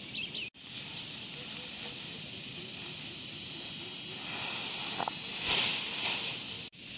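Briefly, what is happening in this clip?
Tall grass and dry stalks rustling and swishing as they are pulled and gathered by hand, in several louder bursts over a steady hiss.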